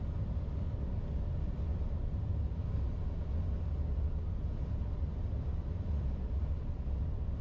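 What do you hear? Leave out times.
Volvo FH 460 truck on the move: a steady low rumble of its 13-litre six-cylinder diesel engine together with road noise, holding an even level throughout.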